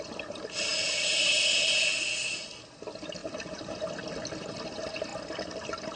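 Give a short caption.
Scuba diver breathing through a regulator underwater.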